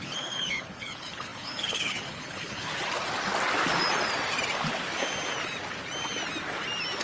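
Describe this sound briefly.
Water rushing in slow swells, like surf or a stream, with many short, high bird chirps and calls over it throughout.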